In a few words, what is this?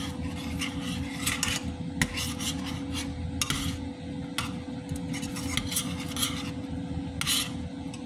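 spoon stirring pot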